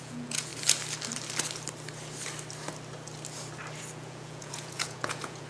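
Paper books and folders being handled on a table: pages and covers rustling, with scattered sharp taps and clicks over a steady low hum.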